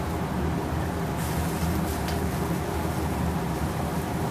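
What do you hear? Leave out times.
Steady mechanical hum of kitchen equipment.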